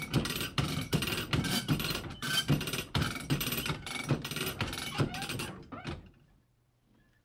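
A reed hook clicking against the dents of a loom reed as warp threads are drawn through it (sleying the reed), about three sharp clicks a second, fading out about six seconds in.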